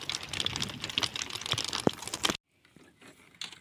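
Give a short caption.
Choppy sea water splashing and lapping against a small wooden boat's hull, with scattered sharp clicks.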